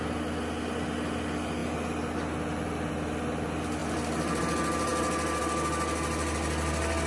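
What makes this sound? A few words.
engine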